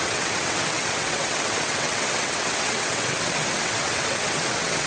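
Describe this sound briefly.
Rain falling steadily: a loud, even hiss that masks everything else.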